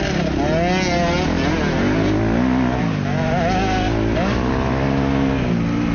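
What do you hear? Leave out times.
A 250cc off-road motorcycle's engine running and revving under racing throttle.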